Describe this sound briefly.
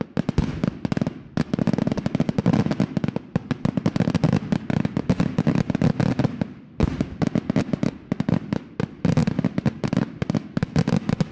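Daytime aerial fireworks bursting overhead. After a short lull, a dense barrage of rapid bangs and crackling reports runs almost without pause, broken only by a few brief gaps.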